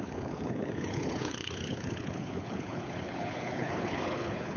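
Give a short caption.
Wind rushing over the microphone of a moving bicycle, with motor traffic running in the background.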